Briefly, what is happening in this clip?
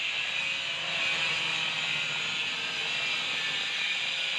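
Angle grinder with a diamond disc cutting dry into a granite countertop slab: a steady, high, gritty hiss over the motor's whine.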